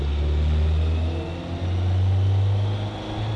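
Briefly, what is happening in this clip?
BMW K1100LT motorcycle's inline four-cylinder engine under way, its pitch rising and falling again and again as the rider accelerates and eases off. It is heard up close from the bike itself.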